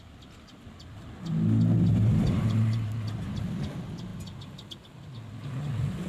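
A motor vehicle engine going by, rising sharply about a second in and fading, then swelling again briefly near the end.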